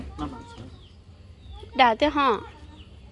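Chickens clucking faintly in the background, with short spoken words at the start and again about one and a half seconds in.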